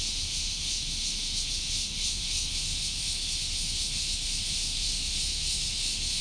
荷顯宮, Taoyuan Dist. - In the square of the temple
In the square of the temple, traffic sound, birds sound, Cicada cry